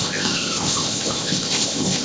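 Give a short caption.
Kitchen taps running full into a stainless-steel sink: a steady splashing hiss of water on steel that swells louder several times.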